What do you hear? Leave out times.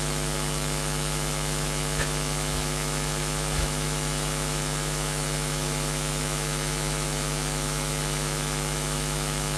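Steady electrical mains hum with a faint hiss, unchanging throughout.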